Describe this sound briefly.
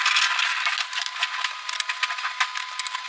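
Fine-tip screwdriver turning out small screws from a TV's sheet-metal T-Con board cover: faint, scattered metal-on-metal clicks and scrapes.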